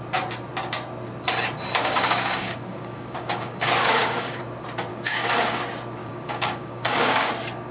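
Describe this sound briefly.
Cordless drill backing screws out of the sheet-metal top cover of an air-conditioner condensing unit.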